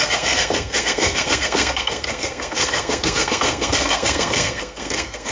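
Frozen ginger root being grated on a hand grater in a quick, irregular run of scraping strokes.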